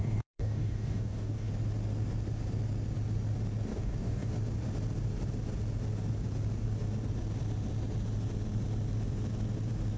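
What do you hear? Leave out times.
Steady drone of a small single-engine propeller plane heard from inside its cabin while it takes off and climbs.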